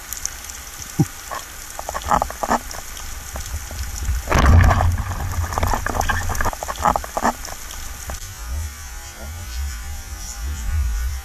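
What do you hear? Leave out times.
Underwater sound picked up by a camera housing on a speargun.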